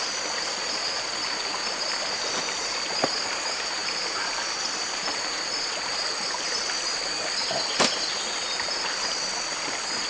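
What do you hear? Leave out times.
Rainforest stream running steadily.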